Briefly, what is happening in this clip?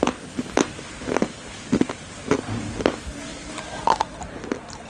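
A person biting and chewing something hard and crunchy close to the microphone.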